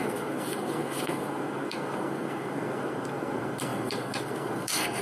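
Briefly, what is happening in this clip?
A thin flathead screwdriver prying at the plastic snap clips of a MakerBot Smart Extruder's housing: a scattered series of sharp plastic clicks and small scrapes.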